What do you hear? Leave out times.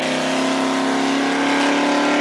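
Mid-engine Chevy S10 pickup's carbureted V8 revving hard as it accelerates away.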